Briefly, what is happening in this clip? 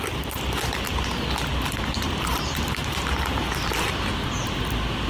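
Plastic candy wrapper being handled: scattered light crinkles and clicks.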